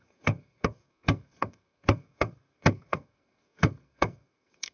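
Toyota Tacoma's exterior door handle pulled and let go about five times in quick succession, each pull a pair of sharp clacks as the handle swings out and snaps back. The door stays locked because the smart key fob's radio signal has been switched off.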